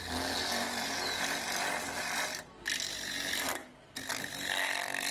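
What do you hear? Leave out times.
Electric coconut scraper running, its spinning serrated head grinding the white flesh out of a coconut half in a steady, harsh rasp over the motor's hum.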